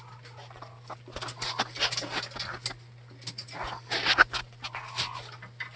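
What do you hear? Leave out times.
Young Jumbo Wild coturnix quail shuffling and pecking on a wire-mesh cage floor: an irregular patter of light clicks and taps, in two busier bursts, with a couple of faint short calls, over a steady low hum.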